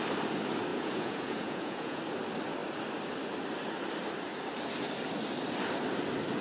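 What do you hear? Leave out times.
Sea waves breaking and washing up a sandy shore.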